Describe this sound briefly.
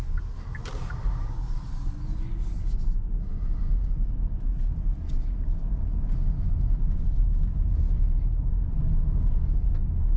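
Cabin noise of a Kia Sorento 1.6 T-GDI hybrid SUV driving over cobblestones: a steady low tyre rumble with frequent small knocks and rattles, and a faint engine note rising now and then.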